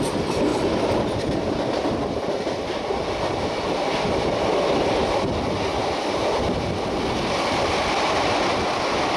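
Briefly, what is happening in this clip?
Express train running at speed, heard from an open coach doorway: a steady rumble of wheels on the rails with clickety-clack over rail joints. The rumble grows a little louder and fuller while the train passes through a rock tunnel, and a few sharper clicks come later on.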